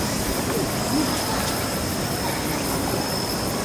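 A steady high-pitched insect trill, with a few faint, short low hoot-like calls underneath.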